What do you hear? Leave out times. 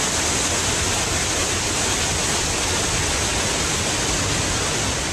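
Steady hiss of heavy hurricane rain falling on a flooded lawn.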